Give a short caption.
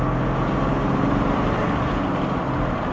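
Toyota Land Cruiser HDJ100's 1HD-FTE straight-six turbo-diesel driving under acceleration, its pitch climbing and dropping back with gear changes, with a faint high turbo whistle.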